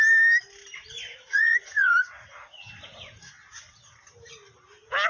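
Alexandrine parakeet whistling and calling: one long steady whistle lasting about a second at the start, two short gliding whistles around a second in, then a burst of quick, falling squawky calls near the end.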